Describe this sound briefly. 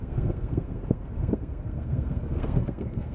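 A Jeep Grand Cherokee's 5.9-litre V8 running and its tyres rolling over a rough dirt track, heard from inside the cab, with scattered knocks and rattles as it bumps along.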